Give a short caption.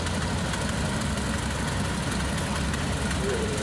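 Antique farm tractor engines running at low speed as the tractors roll past, a steady low chugging throughout.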